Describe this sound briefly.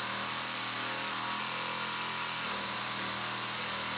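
DeWalt Atomic DCS369 20-volt brushless compact reciprocating saw running at full speed, its blade cutting steadily through a wooden 2x4 in one long continuous cut.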